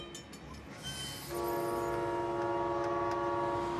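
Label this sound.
train horn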